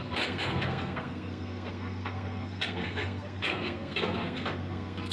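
Komatsu PC210 hydraulic excavator's diesel engine running steadily under load, with the clatter and scrape of rocks as the bucket digs into and spreads a pile of broken stone and soil. Several sharp knocks of stone stand out over the engine.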